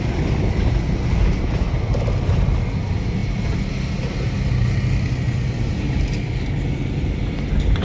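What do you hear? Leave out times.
Heard from inside a moving ambulance: steady low engine and road rumble.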